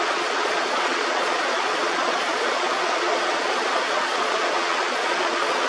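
Steady, even rush of flowing river water, as from rapids on a mountain stream.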